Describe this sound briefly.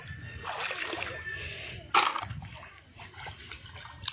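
Shallow pond water splashing and sloshing in irregular bursts.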